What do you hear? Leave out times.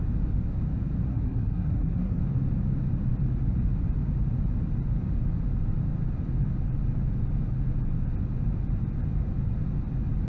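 Steady low rumble of a car's engine and tyres on the road, heard from inside the cabin through a dash cam microphone.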